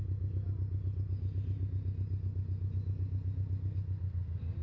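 Scion FR-S's flat-four engine running fully catless through a straight test-pipe front pipe, giving a deep, steady exhaust note at low revs with an even pulsing and no revving.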